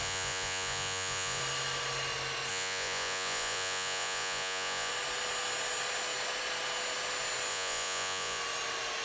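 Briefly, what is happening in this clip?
Handheld electric paddle mixer churning cement-based overlay powder into water in a bucket.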